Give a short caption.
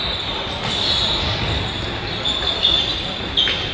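Indoor hockey play in a reverberant sports hall: irregular sharp clacks of sticks on the ball and ball against the wooden boards, short high squeaks of shoes on the court floor, and scattered voices calling out.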